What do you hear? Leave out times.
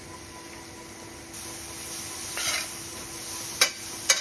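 Chopped vegetables sizzling in a stainless steel frying pan over a steady low hum. They are stirred.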